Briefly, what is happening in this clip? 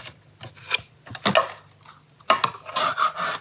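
Cardstock being rubbed and handled, with long scraping strokes broken by many light clicks and taps.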